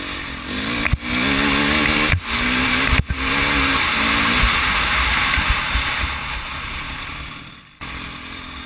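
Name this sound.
motorcycle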